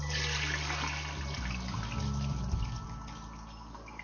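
Ground maize in milky water poured from a bowl through a stainless steel mesh strainer, splashing and trickling. It starts suddenly about a third of half a second in and grows quieter over the last two seconds.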